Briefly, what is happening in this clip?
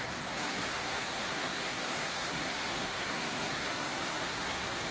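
A small waterfall pouring over a rock ledge into a shallow rocky pool: a steady, even rush of falling and splashing water.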